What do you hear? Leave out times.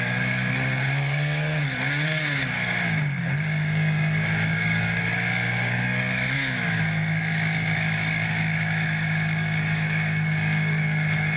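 Off-road buggy's engine running under way at a steady pitch.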